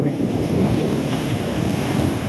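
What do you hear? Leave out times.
Sea waves washing and breaking against a rocky shore, with wind buffeting the microphone.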